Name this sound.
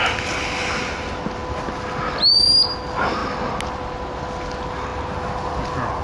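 dog whistle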